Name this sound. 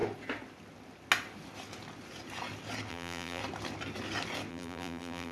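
spoon and pan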